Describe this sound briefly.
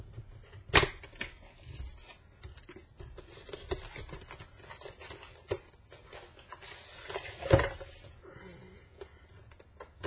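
Hands opening a product's box packaging: irregular small clicks, scrapes and rustles.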